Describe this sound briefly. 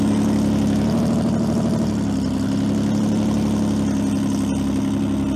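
Drag car engine idling loudly and steadily at the starting line.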